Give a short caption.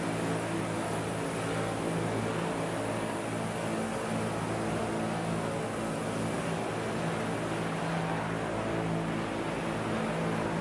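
Two large radio-controlled Vario CH-47 Chinook scale model helicopters hovering and flying, their tandem rotors and drive giving a steady, even drone of low tones with a hiss above.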